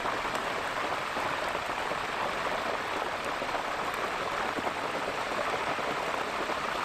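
Hot oil in a propane turkey fryer sizzling and bubbling hard as a turkey is lowered slowly into it, a loud steady hiss. The oil is very hot, so the bird goes in a little at a time.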